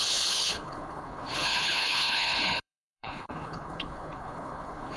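A woman's slow, deep yogic breaths, filling belly and chest and letting go: a soft, hushed breath near the start, a longer one from about one and a half to nearly two and a half seconds in, and another beginning near the end.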